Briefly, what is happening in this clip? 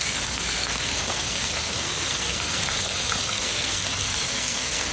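Steady rushing and splashing of water pouring from a splash-pad fountain feature, a stream spilling onto wet ground. The sound goes on unbroken at an even level.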